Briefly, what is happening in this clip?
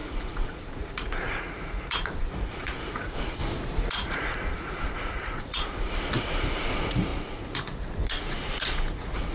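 Scattered light clicks and taps of small hardware being handled and fitted at a mobility scooter's armrest, coming at irregular intervals.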